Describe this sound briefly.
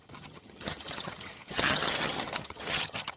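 Gift-wrapping paper being crumpled and rustled by hand close to the microphone.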